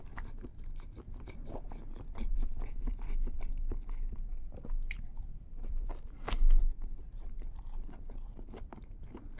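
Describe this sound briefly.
Close-miked biting and chewing of a whole slab of bacon: a dense, uneven run of small clicks, with a few louder bites.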